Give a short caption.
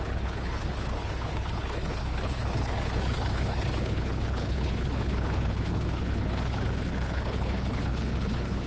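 Scania R Euro 6 tractor unit's diesel engine idling steadily.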